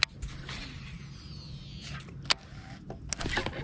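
Cast with a baitcasting reel: a sharp click, then the spool's faint high whirr falling in pitch as line pays out, and another sharp click a moment later. A steady low hum runs underneath.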